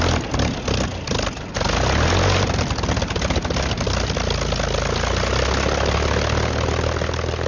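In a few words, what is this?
aircraft engine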